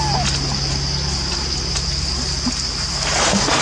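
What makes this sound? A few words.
monkey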